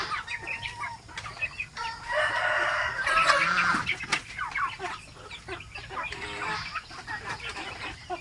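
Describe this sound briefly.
Domestic fowl calling.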